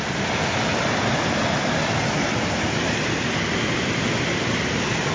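Rocky mountain stream rushing over rocks and through small cascades, running high after heavy rain: a steady, even rush of water.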